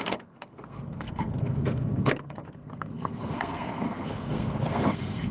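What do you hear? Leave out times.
Plastic clicks and knocks as a turn-signal bulb socket is twisted out of a pickup's headlight housing and the bulb is swapped by hand, over a steady low hum.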